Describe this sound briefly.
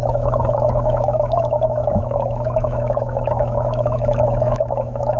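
Aquarium pump and waterfall heard through an underwater camera: a steady low hum under a wavering, mid-pitched rush of moving water.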